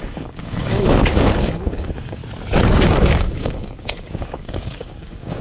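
Water splashing in two loud rushes, about half a second in and again about two and a half seconds in, with quieter sloshing between.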